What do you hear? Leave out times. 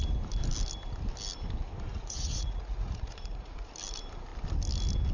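Spinning fishing reel ratcheting in about ten short, irregular bursts while a large common carp is played on a heavily bent ledger rod, over low wind rumble on the microphone.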